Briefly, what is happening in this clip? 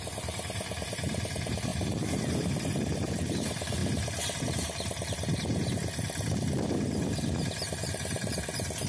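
Fishing boat engine running steadily at low revs, a dense even pulsing with slow swells in the low rumble.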